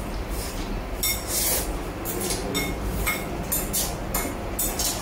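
Chopsticks clicking and clinking against porcelain bowls as two people eat noodles and rice: a string of short, sharp clicks, some with a brief ring.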